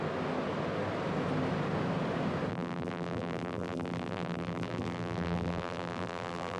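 Typhoon wind blowing, a steady rushing noise with a low rumble that eases off about six seconds in.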